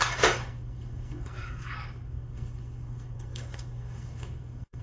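Two short sharp knocks in the first half second, then a child's voice, faint, about two seconds in, over a steady low hum.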